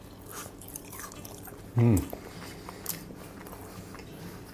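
A man chewing a bite of yam ring with a lightly crispy fried crust, with faint mouth clicks and a short falling hum of appreciation about two seconds in.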